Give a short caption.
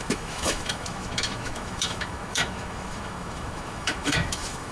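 Scattered sharp metal clicks and taps at uneven intervals from a socket wrench with a 13 mm socket being worked on a truck's front brake caliper bolt.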